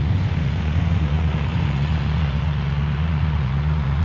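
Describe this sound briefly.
Piston engines of vintage propeller aircraft running at taxi power.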